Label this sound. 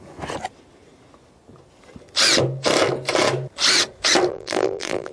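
impact driver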